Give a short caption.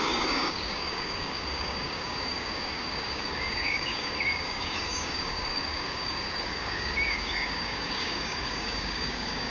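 Outdoor ambience: a steady rush of running creek water, with a thin, high, unbroken insect drone and occasional short bird chirps.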